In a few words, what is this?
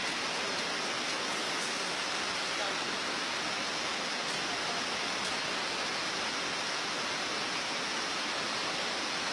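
river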